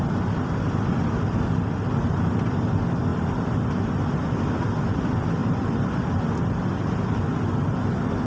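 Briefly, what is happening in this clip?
Steady road noise heard from inside a car cruising on an open highway: a constant low rumble of engine and tyres with a faint steady hum.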